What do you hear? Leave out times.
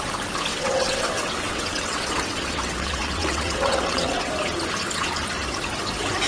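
Water trickling steadily from a hose into a homemade tarp-lined pool as it slowly begins to fill.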